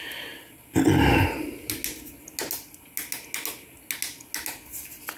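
A loud thump about half a second in, then a dozen or so sharp, irregular mechanical clicks over about three seconds from the piano-key transport controls of a Marantz Model 1810 cassette deck being pressed.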